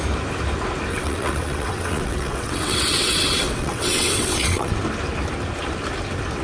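Steady rain heard through a window glass, a soft even hiss. Two short, louder hissing bursts come about two and a half and three and a half seconds in.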